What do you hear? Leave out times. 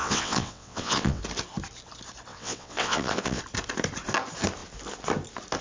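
A pit bull scratching and pawing at a cardboard mailing box, tearing at it. There are irregular claw scrapes, knocks and rips on the cardboard.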